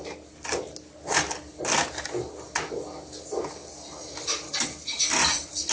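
A laptop's plastic hinge cover strip being pried off with a screwdriver. Its clips snap loose in a run of sharp, irregular plastic clicks, loudest about one and a half seconds in and again near the end.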